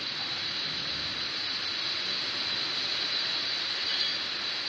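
Heavy rain falling, a steady rushing hiss with no break.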